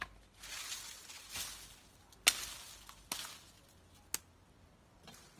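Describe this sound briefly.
Dry brush and twigs rustling and snapping.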